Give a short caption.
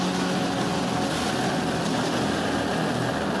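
Film soundtrack: a steady rush of rough sea water and waves with a low drone underneath.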